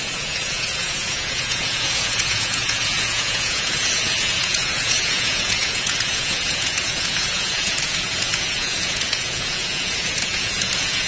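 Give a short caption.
Model train running on the layout's track.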